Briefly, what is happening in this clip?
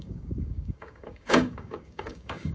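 Metal barrel bolt on a wooden door being handled and slid open, with the door knocking in its frame: a series of clicks and knocks.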